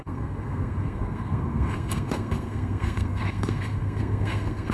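Tennis ball struck with a racket: one sharp pop a little over two seconds in, then fainter hits later on, over shoes scuffing on the clay court.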